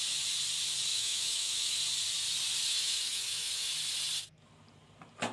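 Stovetop pressure cooker whistling: steam rushes out past the weight valve in a loud, steady hiss and cuts off suddenly about four seconds in, with a faint knock after. It is one of the whistles that mark the cooker reaching full pressure.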